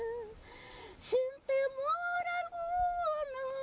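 An elderly woman singing a hymn unaccompanied, holding long notes: a held note ends about half a second in, and after a short pause she takes up a higher note that rises, holds and falls. Insects chirp in fast, high-pitched pulses behind her, strongest in the first second.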